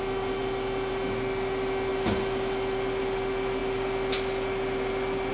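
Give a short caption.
Daewoo Puma 6G CNC lathe powered up with its spindle stopped, giving a steady machine hum with one steady tone.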